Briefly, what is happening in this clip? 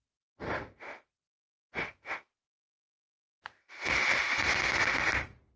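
A vape with a Zeus rebuildable tank atomizer, set to 55 watts, is fired and drawn on. There are a few short crackling puffs.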